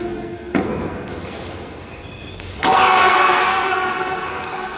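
Badminton rackets striking a shuttlecock in a rally: two sharp hits about two seconds apart, the second louder, each ringing on in a large hall.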